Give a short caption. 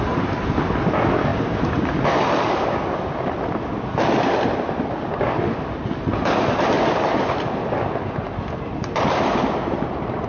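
Many distant fireworks and firecrackers going off at once.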